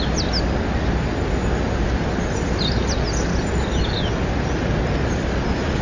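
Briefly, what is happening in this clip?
Steady flow of a shallow river over cobbles, an even rush of water, with small birds chirping briefly and often.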